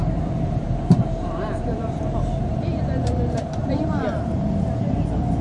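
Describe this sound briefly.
Inside a bus driving through town traffic.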